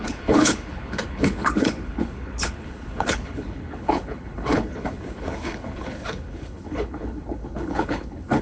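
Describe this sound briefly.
Hand work on materials.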